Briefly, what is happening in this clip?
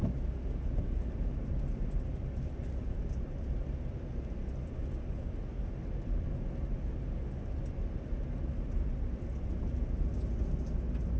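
Steady low rumble of a car driving, heard from inside the cabin: engine hum and tyre noise on a wet road.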